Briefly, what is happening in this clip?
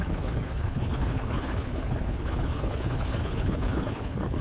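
Mountain bike riding down a rough trail: a steady rush of wind on the microphone over the low rumble of the tyres, with frequent small rattles and knocks from the bike.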